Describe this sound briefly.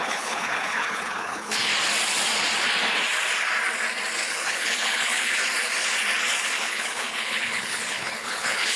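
Steam whistle of Cripple Creek & Victor narrow-gauge locomotive No. 2 sounding the grade-crossing signal: two long blasts, one short and one long, each a chord of several notes.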